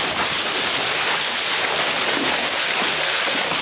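Steady rush of seawater along the hull of a moving inflatable boat.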